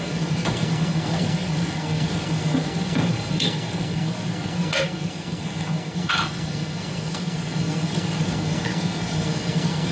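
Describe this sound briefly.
Food sizzling in a pan as it is stirred, with a steady frying noise and a dozen or so sharp clicks of a utensil against the pan at irregular moments.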